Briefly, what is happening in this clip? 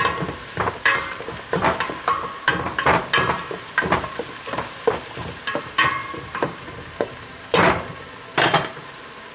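A spoon stirring and scraping garlic, onion and dried baby shrimp frying in oil in a stainless steel pot, with repeated knocks against the pot that ring briefly, over a light sizzle.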